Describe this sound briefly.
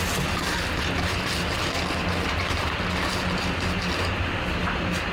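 Plastic shrink wrap being cut and peeled off a Panini One hobby box: irregular crackling and clicks of the wrap and box being handled.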